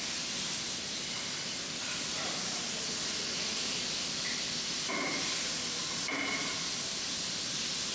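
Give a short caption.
Chicken breast searing in hot olive oil in a frying pan.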